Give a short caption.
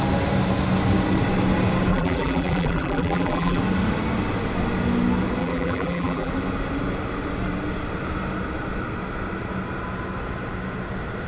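Comeng electric suburban train pulling away from the platform, with steady running noise and a faint rising whine from its traction motors as it gathers speed, growing a little fainter as it draws away.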